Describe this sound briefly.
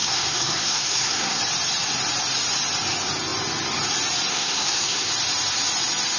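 Steady, loud motor-vehicle engine noise, with engines rising and falling in pitch as they pass.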